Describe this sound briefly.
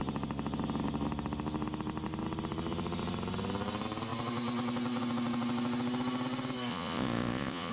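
Yamaha RX-King's two-stroke single-cylinder engine running through a Mbah Ranto Solo under-belly expansion-chamber exhaust made of rusted steel plate.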